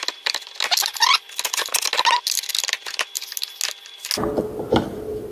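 Scattered light clicks, ticks and rattles of metal parts being handled during lawn tractor steering work. About four seconds in, a low rubbing or scraping noise joins them.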